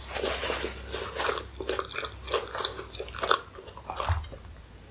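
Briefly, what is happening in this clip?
Close-miked chewing and biting of a chili cheese hot dog: wet mouth clicks and soft crunches in an uneven rhythm.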